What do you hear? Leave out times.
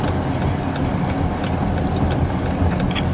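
Steady low rumble inside a car.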